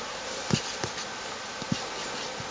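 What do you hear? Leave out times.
Marker pen writing on a whiteboard.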